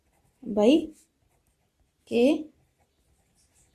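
Ballpoint pen writing on paper, faintly scratching in the gaps between two spoken words.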